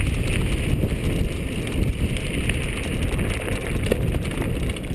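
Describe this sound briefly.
Wind buffeting the mountain biker's camera microphone as a low rumble, with the rattle and clicks of the mountain bike rolling over rough dirt singletrack.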